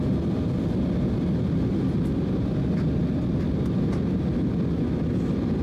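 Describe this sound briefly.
Steady cabin noise inside an Embraer E175 airliner in flight: the even rush of air and drone of its GE CF34 turbofan engines, with a few faint steady hums on top.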